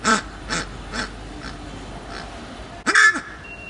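Pink rubber squeaky pet toy squeezed by hand, giving a run of short honking squeaks, three in the first second and a bit, then fainter ones, and a loudest double squeak near the end that bends up and back down in pitch.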